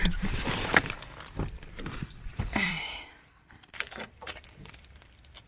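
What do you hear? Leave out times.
Someone handling and rummaging through gear.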